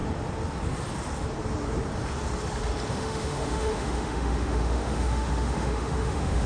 siegburg, motorway service area
recorded june 30th, 2008.
project: "hasenbrot - a private sound diary"